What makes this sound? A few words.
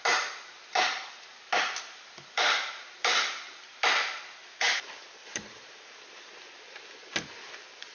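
wood chopping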